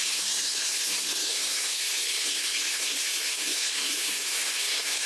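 Hot oil in an aluminium kadai sizzling in a steady, loud hiss as marinated pieces are deep-fried in it.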